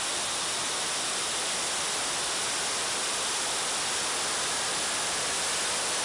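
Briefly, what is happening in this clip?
Loud, steady rushing noise heard from a camera riding on a JetCat turbine-powered model jet in flight: turbine exhaust and airflow over the airframe and microphone blended into one even roar with no clear whine.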